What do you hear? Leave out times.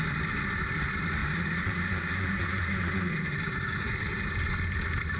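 A 500 Open outlaw kart's engine racing, heard loud from the cockpit. Its pitch rises and falls again and again as the kart accelerates and backs off through the turns of the dirt oval.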